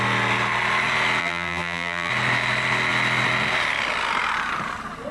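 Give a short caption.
Corded reciprocating saw cutting a vent hole through asphalt roof shingles and sheathing, its motor pitch shifting up and down as the cut goes.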